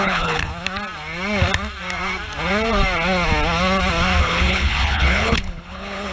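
125cc two-stroke motocross bike engine revving hard, its pitch climbing and falling again and again as the rider works the throttle and gears. Wind rumbles on the helmet-mounted microphone. The engine note drops off briefly about five and a half seconds in, when the throttle closes, then picks up again.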